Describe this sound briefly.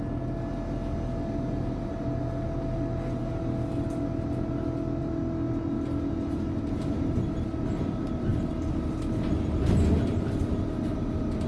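Hess Swisstrolley 3 articulated trolleybus's electric traction drive whining under way, heard from inside the bus.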